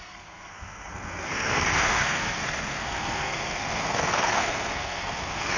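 InterCity 225 express of Mark 4 coaches passing through at high speed without stopping: a loud rush of wheel and air noise that builds about half a second in and swells several times as the coaches go by.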